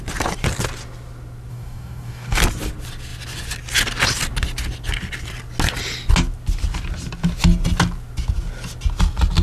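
Paper pages of a CD booklet being handled and turned: scattered rustles with several sharp clicks and taps, over a faint steady low hum.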